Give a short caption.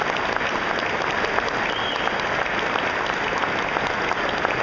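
Sustained applause from a large seated audience, many hands clapping at once, holding steady at the same level throughout.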